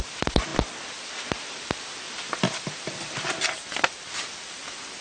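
Paper cards being picked up and handled: a quick run of sharp taps and clicks in the first second, then a few softer taps and paper rustles, dying away after about four seconds.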